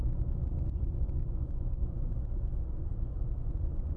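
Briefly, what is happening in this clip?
Steady low rumble of a Mercedes-Benz car driving along, engine and tyre noise heard from inside the cabin.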